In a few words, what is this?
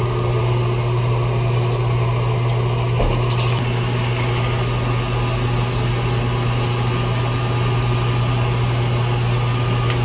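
machine hum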